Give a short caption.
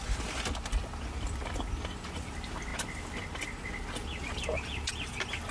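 Close-miked chewing and mouth smacking from people eating a birria smash burger and a shrimp torta, with many short wet clicks over a low rumble.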